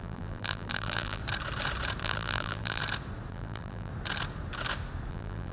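Camera shutters firing in rapid bursts, several cameras at once, for about two and a half seconds from about half a second in, then two more short bursts near the end, over a steady low hum.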